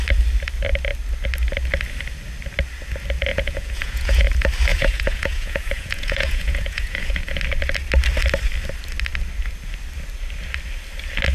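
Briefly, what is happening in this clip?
Skis running through deep powder snow, with many short scraping crunches.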